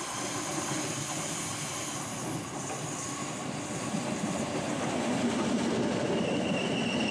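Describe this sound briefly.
Merseyrail Class 777 electric train pulling out of the platform. A steady motor whine gives way to wheels clattering over the rail joints, growing louder as it gathers speed past.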